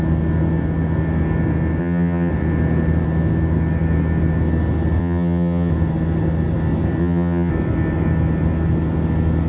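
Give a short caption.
Airbus A321's jet engines at climb power, heard inside the cabin beside the engine: a steady drone with a deep hum and a few steady tones over rushing air.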